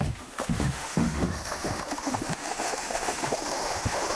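Water splashing and gurgling against the side of the boat as a hooked salmon is played at the surface and brought to the landing net, the splashing getting denser about a second in.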